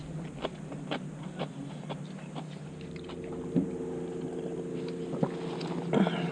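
Light clicks, taps and chewing of a meal being eaten. A low steady engine hum comes in about two and a half seconds in.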